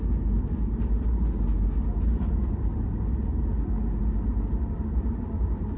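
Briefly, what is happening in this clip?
Cabin noise of a Boeing 737 MAX 8 on its landing: a steady engine and airflow sound with a constant hum.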